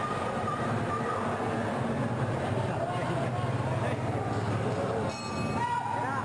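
Crowd of spectators at a boxing bout talking and shouting in a steady, loud din, with a few voices standing out. The sound drops out for a moment near the end.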